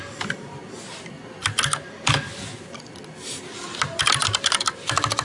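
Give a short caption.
Typing on a computer keyboard: a few separate key presses.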